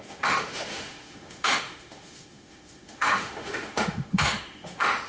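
A string of irregular clicks and knocks from a Pride Mobility Jazzy Select power chair being worked with its joystick, its drive engaged. A dull thump comes about four seconds in.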